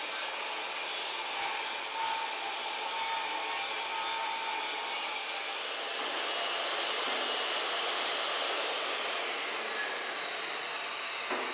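A benchtop table saw's motor runs at full speed while a board is fed through the blade, making a loud, high, hissing whine. About halfway through, the saw is shut off and the pitch falls as the blade coasts down.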